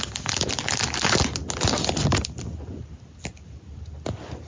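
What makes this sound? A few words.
booster pack wrapper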